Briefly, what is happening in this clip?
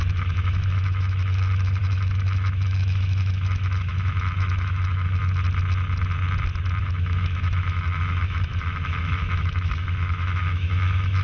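Honda CB1000R's inline-four engine running at a steady cruise under a constant rush of wind noise.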